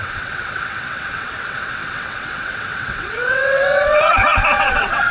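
Whitewater of a river waterfall rushing steadily; about three seconds in, several onlookers break into loud whooping and yelling, their voices sliding up and down.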